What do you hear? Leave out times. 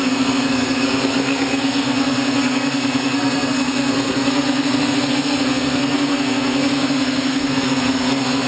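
TBS Discovery quadcopter's electric motors and propellers buzzing steadily in flight, heard from its onboard camera.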